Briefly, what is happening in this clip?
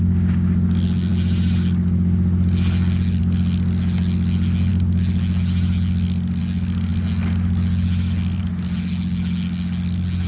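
Spinning fishing reel being cranked, a light mechanical whir, over a steady low hum that is the loudest sound throughout.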